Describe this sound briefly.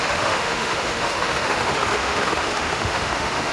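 Steady rain falling on shallow standing water over concrete, an even patter with fine drop ticks throughout.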